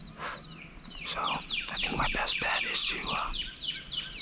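A songbird calling a rapid run of short down-slurred chirps, about four a second, starting about a second in. Under it runs a steady high insect trill.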